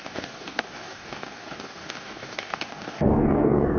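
Rain falling with a fine patter of drops; about three seconds in a loud, low thunder rumble sets in suddenly and keeps going.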